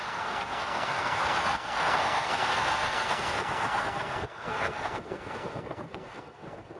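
Steady rushing wind and road noise of a moving vehicle, loud, with brief dips about two seconds and four and a half seconds in.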